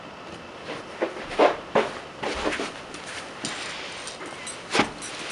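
Steel chain and handcuffs being handled on carpet, clinking and jangling irregularly from about a second in.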